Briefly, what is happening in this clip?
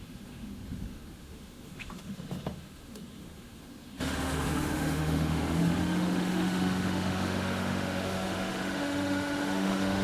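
Low rumble with a few light knocks.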